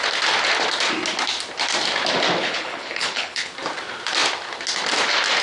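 Plastic vacuum-bagging film crinkling, with irregular crackly taps as hands press and smooth the bag down over a wing layup.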